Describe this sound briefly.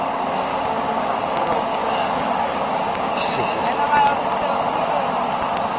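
A steady mechanical drone with a constant low hum runs without letup, under indistinct voices talking in the background.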